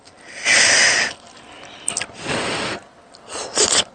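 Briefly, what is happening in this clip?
A hand mixing rice with chicken curry gravy on a metal plate, close to the microphone: wet squishing of rice and gravy, with irregular sharp clicks and scrapes of fingers on the plate.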